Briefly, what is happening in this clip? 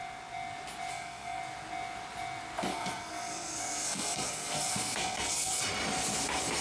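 Japanese level-crossing warning bell ringing in a steady repeating pattern.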